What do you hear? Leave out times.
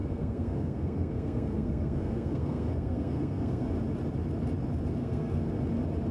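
Steady roar of engine and airflow noise inside an airliner's passenger cabin, deep and even, with a faint steady high whine above it.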